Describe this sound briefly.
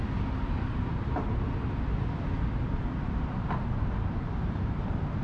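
City street ambience: steady road traffic noise from passing motor vehicles.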